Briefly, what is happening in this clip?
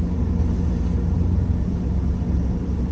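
Pickup truck driving on a dirt road, heard from inside the cab.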